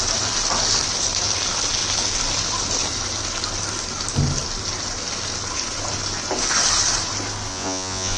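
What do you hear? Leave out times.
Thick curry sizzling in a nonstick pan.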